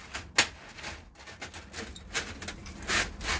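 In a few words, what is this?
plastic packaging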